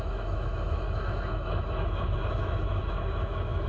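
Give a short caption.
Steady low rumble and hiss in a car cabin, with the car's AM radio on 1500 kHz turned down low and carrying no speech.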